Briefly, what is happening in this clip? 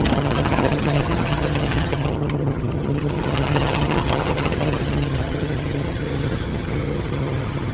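Automatic tunnel car wash heard from inside the car: water spray and foam brushes washing over the body, with a heavy low rumble and a steady hum.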